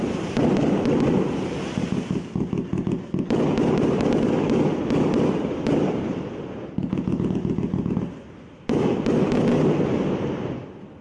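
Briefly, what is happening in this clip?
A 348-shot, 1.25-inch-calibre "President" fireworks battery firing.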